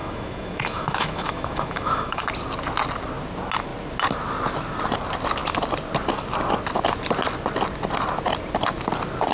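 A small metal hand tool digging and scraping into dry, stony soil, with irregular crunches of earth and gravel and a few sharp clicks as it strikes pebbles.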